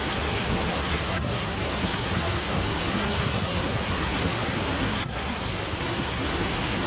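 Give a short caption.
Small woodland waterfall on a beck, heard close up at its foot: a loud, steady rush of falling water.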